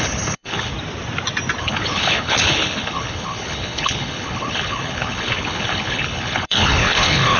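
Steady high-pitched chirring of insects in a swamp, with one sharp short knock about two and a half seconds in and a faint tick about four seconds in.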